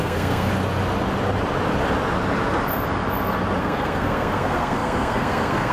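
City street traffic: a pickup truck drives past close by, its engine hum fading after about two seconds, over a steady wash of passing cars.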